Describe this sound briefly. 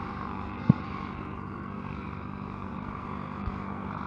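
Blackhawk Lowboy III paramotor trike's engine and propeller droning steadily in flight overhead, pitch wavering slightly early on and growing gradually fainter.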